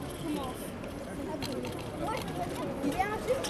Centre, Ottignies-Louvain-la-Neuve, Belgique - Scouts playing
On the principal square of this town, sunday afternoon, young scouts are playing.